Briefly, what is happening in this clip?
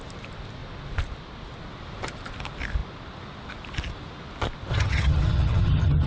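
Knife scraping the scales off a butterflied fish on a wooden stump: scratchy scraping broken by several sharp clicks.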